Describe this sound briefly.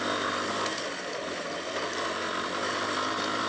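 Hartford VR150's 150cc single-cylinder air-cooled engine running at a steady note while riding over a gravel track, with tyre and road noise underneath.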